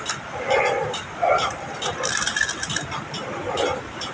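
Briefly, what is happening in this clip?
Antique cuckoo clock movement held in the hand: its gear train whirs steadily.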